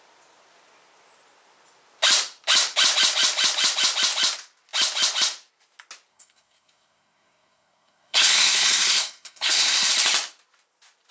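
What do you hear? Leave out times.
Airsoft guns being test-fired.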